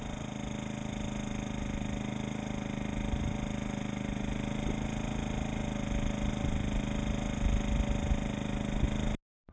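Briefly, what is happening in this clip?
A sailboat under way, with the steady hum of its motor and water rushing along the hull.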